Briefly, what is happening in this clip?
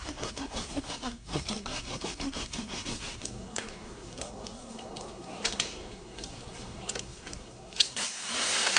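Dead branches and poles rustling and crackling in dry leaf litter as they are carried and dragged.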